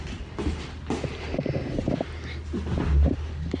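Irregular light knocks and clicks with a couple of brief low rumbles: handling noise from the phone being carried around a small kitchen, with footsteps.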